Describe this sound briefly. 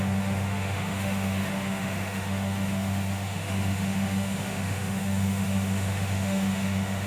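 Kubota DC-70 rice combine harvester running while it cuts, a steady low engine drone with a hum of machinery over it. It fades slightly as the machine moves away.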